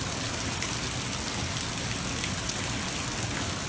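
Heavy rain falling steadily, splashing onto the water of a shallow pool.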